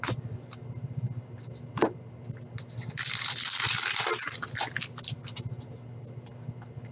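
A foil trading-card pack torn open by hand, its wrapper crinkling loudly for about a second midway. A couple of sharp clicks come before it, and a few light clicks and rustles after it.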